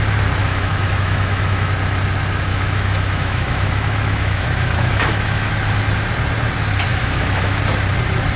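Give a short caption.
Diesel engine of a Case N Series backhoe loader running steadily at work.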